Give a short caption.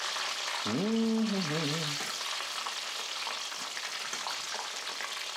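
Chicken nuggets sizzling as they fry in hot oil in a pan while being turned with a utensil.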